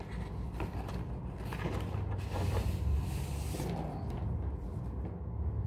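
Paper rustling as a large envelope is handled and opened, with a few light ticks from the handling; the rustle is loudest about one and a half to three and a half seconds in.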